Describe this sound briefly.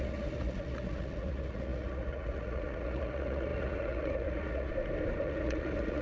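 Steady rush of wind on a helmet-mounted camera riding a moving motorcycle, with the motorcycle's engine and road noise running underneath.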